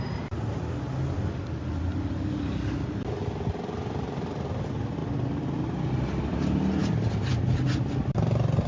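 Road traffic running past, motor vehicles and motorbikes, as a steady dense background, with a few sharp clatters about seven to eight seconds in.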